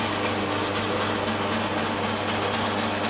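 Bottle-washing machine running steadily: a constant low electric hum under the whirr of rotating brushes scrubbing glass bottles, with a hiss of water spray.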